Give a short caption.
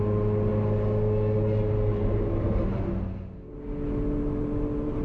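Ferrari 458 Spider's V8 engine and exhaust pulling at steady highway revs.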